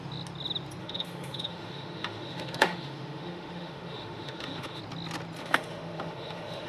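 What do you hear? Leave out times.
Insects chirping.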